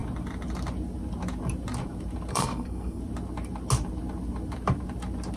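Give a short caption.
Scattered small clicks and taps of hands unplugging wire connectors and handling small parts inside an opened cassette boombox, with a few sharper clicks among them.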